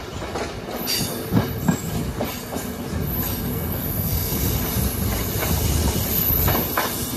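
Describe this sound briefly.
Passenger train carriage running on the track, heard through an open door: a steady rumble with scattered knocks of the wheels over rail joints and points, and thin high wheel squeals now and then.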